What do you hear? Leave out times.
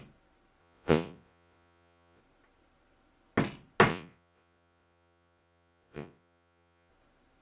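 Hammer driving nails through a beaver pelt into a wooden boarding board, tacking the hide out round its edge. Eight sharp blows at an uneven pace, a few of them in quick pairs.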